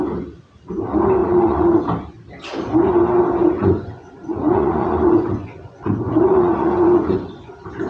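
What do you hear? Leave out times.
Samsung front-loading washing machine in its wash cycle.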